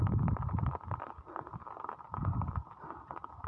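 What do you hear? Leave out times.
Wind buffeting a phone microphone in gusts, a low rumble that swells and fades several times, over a steady faint high hum and scattered small clicks.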